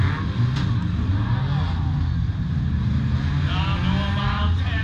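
Several eight-cylinder demolition-derby car engines running and revving together in a thick, loud rumble, with one brief sharp knock a little under a second in. Crowd voices rise near the end.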